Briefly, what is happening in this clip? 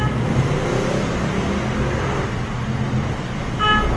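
Street traffic going by.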